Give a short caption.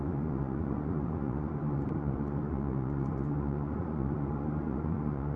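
Steady cabin noise of a Boeing 737-9 MAX climbing: its CFM LEAP-1B turbofans at climb power and air rushing past the fuselage, with a faint steady hum in the mix.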